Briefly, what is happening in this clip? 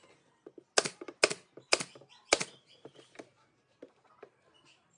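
Pneumatic brad nailer firing brads into pine boards: about ten sharp shots at irregular intervals.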